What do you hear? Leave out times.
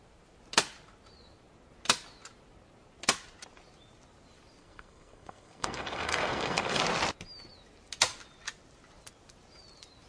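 Hand staple gun fired again and again, sharp snapping clicks at irregular intervals, as it fastens clear plastic sheeting to wooden poles.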